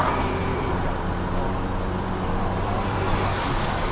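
Steady engine hum and road noise inside a car cruising on a highway, picked up by its dashcam.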